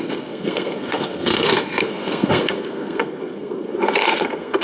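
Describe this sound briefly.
A hunter handling gear at a tree: clothing rustling, with scattered clicks, scrapes and knocks of metal gear and straps.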